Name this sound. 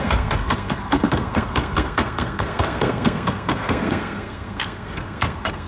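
roofing tool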